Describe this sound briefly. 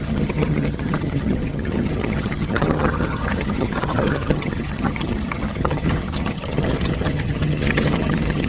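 Nukeproof Mega 297 mountain bike rolling over a rocky, gravelly trail: tyres crunching over loose stone, with steady low rumble and many small rattles and knocks from the bike.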